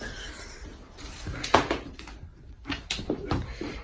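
Plastic cling film stretched across a doorway rustling as a malamute tugs at it with its mouth, with a few sharp clicks among the rustles, the loudest a little under two seconds in.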